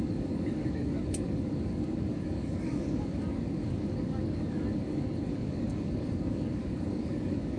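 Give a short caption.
Jet airliner cabin noise: an even, steady low rumble of engines and airflow heard from inside the cabin, with no change in level.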